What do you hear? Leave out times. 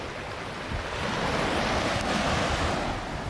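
Small surf breaking and washing up a sandy beach.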